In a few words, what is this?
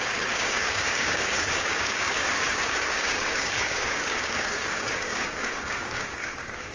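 crowd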